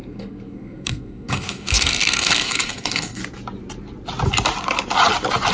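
Trading cards and a foil card-pack wrapper being handled: irregular bursts of rustling and crinkling with a few sharp clicks and taps, loudest around one and a half seconds in and again near the end.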